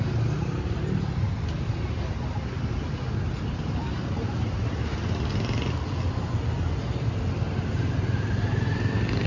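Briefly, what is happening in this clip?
Busy street traffic: motorcycle and vehicle engines running by steadily.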